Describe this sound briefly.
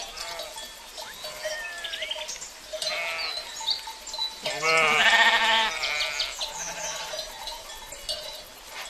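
A flock of small livestock bleating.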